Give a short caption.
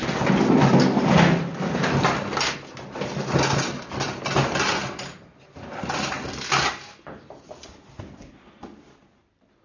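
A cardboard box being handled and a heap of plastic cooling fans with their wires tipped onto a wooden tabletop and rummaged through.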